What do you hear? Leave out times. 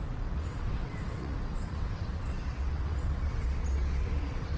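Small birds chirping now and then over a steady low rumble.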